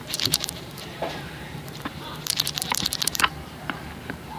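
Homemade flour-and-water slime being squeezed and worked by hand in a small plastic cup, giving bursts of rapid sticky clicks and crackles: a short burst at the start, another about half a second in, and the longest about two and a half seconds in.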